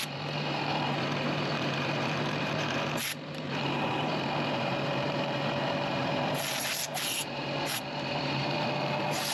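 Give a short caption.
Milling machine running and cutting metal: a steady motor hum under a continuous rough rasping cutting noise.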